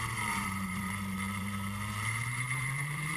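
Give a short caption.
Junior Rotax 125cc two-stroke kart engine at racing speed, heard on board: its pitch climbs on each straight and drops as it slows for corners, over and over.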